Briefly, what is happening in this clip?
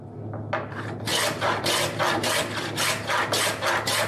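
Hand plane shaving along the edge of a hardwood board, cutting a rebate: first five slow separate strokes.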